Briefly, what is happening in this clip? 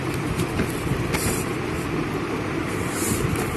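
A sheet of notebook paper rustling and crinkling as it is handled and creased into a pleated fan, with a few brief crackles.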